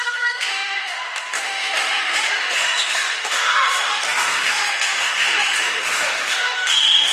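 Girls' voices calling and cheering in an echoing sports hall, mixed with scattered hand claps. About seven seconds in comes one short, steady blast of a referee's whistle, the signal for the next serve.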